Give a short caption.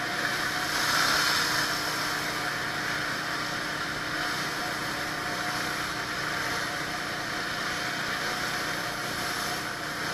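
Pressure washer engine running steadily, with the hiss of high-pressure water spraying on concrete that swells a few times.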